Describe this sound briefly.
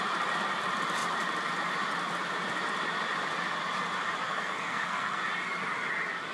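Electric motor and gear whine of a 1/32 scale model Class 22 diesel locomotive, driven by twin Maxon motors through ABC gearboxes and Delrin chain drive, running steadily on track while hauling seven brass carriages. The whine wavers a little in pitch.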